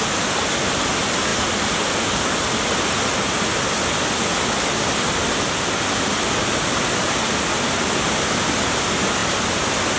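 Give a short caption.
Fast-flowing creek water rushing over rocks and spilling over a small weir: a steady, even rush of water.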